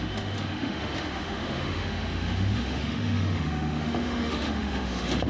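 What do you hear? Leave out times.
Off-road 4x4 engine working at low speed, its note rising and falling as the throttle is worked, with a few sharp knocks.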